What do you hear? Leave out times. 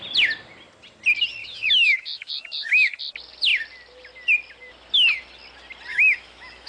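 Several songbirds singing and calling: quick down-slurred whistles and rapid trills over a faint hiss.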